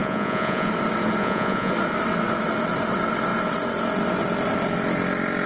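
Suzuki Satria FU's single-cylinder four-stroke engine running steadily at cruising speed, heard from the rider's seat together with a constant rush of wind and road noise.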